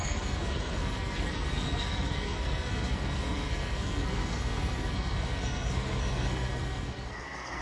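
HO scale model freight train rolling past with a steady low rumble, a low hum joining in briefly as the locomotive passes. About three-quarters of the way through, the rumble gives way to a higher, hissing sound.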